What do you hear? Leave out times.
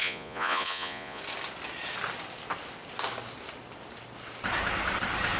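Irregular metallic clinks and knocks, with a few longer scraping stretches, as a Hummer H3's front CV axle (half shaft) is pried and worked loose with a pry bar and pulled out by hand.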